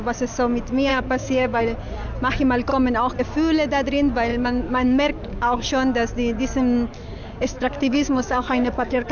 outside the VHS, Platz der Deutschen Einheit, Hamm, Germany - Amanda Luna zum Klimakampf indigener Frauen in Peru
“Violence against women” locally and in other countries, this was the alarm raising topic of the evening. A fire alarm went off and cut the already pandemic-style brief event further but, luckily, the mic was at hand for a spontaneous live interview with the last presenter in front of the building, while the fire brigade marched in…